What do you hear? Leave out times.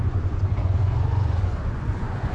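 Motor scooter engine running close by, a steady low rumble, with road traffic in the background.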